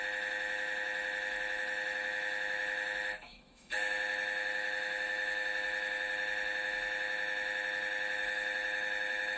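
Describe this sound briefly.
MRI scanner's gradient coils buzzing steadily at a high pitch while running a coronal diffusion-weighted brain scan.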